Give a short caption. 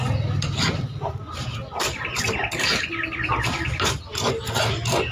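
Metal spoon clinking and scraping against a mortar as chili and garlic paste is stirred and pressed.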